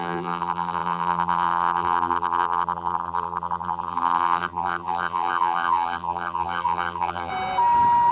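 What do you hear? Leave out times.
Emergency vehicle siren sounding loudly. It starts as a steady tone.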